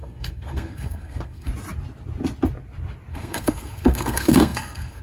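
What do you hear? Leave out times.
Plastic body panels of an ATV being worked loose by hand: scattered clicks and knocks of plastic and fasteners.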